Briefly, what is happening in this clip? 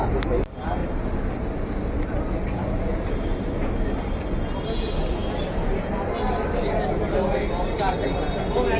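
Busy street and market pavement ambience: passersby talking over a steady traffic rumble.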